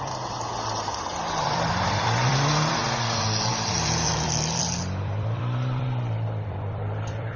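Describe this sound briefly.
Rally car engines racing on a gravel track, revving up and down through gear changes with a rushing of tyres on gravel.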